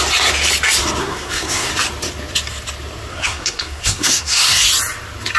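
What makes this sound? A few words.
paper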